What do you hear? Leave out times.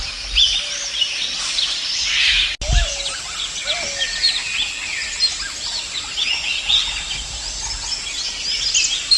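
Many small birds chirping and trilling together in a forest chorus.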